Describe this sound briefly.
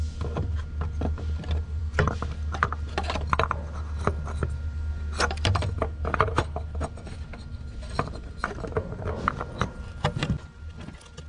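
Scattered clicks and knocks of metal parts being handled while a new water pump is fitted into a car engine's block.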